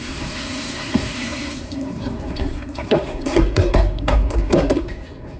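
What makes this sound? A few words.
kitchen tap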